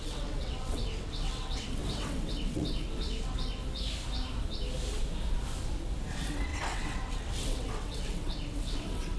Soundscapes > Nature
Morning Ambience, Pai, Thailand (March 9, 2019)
Morning soundscape in Pai, Thailand, recorded on March 9, 2019. Features birdsong, gentle breeze and the peaceful early hours of the day.
Thailand, birdsong